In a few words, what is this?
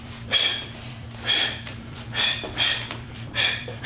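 breathing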